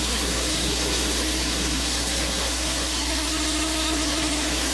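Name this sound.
mains hum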